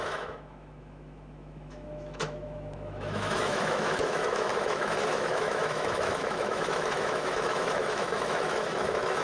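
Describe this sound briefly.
Lottery ball-drawing machine mixing its numbered balls.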